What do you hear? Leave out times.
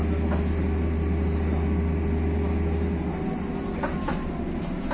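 Mercedes OM906 LA turbo-diesel inline-six of a BredaMenarinibus M240 city bus, heard from inside the passenger cabin.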